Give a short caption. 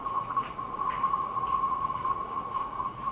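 A steady high-pitched whine held at one pitch, with a few faint clicks.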